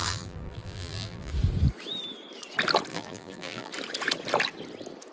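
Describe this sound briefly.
Water trickling and sloshing in a wooden bowl as salt is mixed into it to make a brine.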